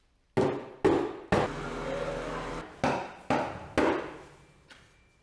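Sea salt being packed into bamboo tubes: two groups of three sharp wooden knocks, about half a second apart, as the salt is tamped down. Between the groups there is a steady hiss of pouring salt, and a softer scraping follows near the end.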